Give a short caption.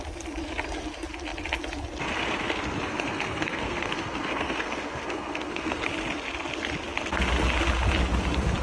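Bicycle ride on a dirt path: tyres rolling over the rough ground with frequent small clicks and rattles from the bike.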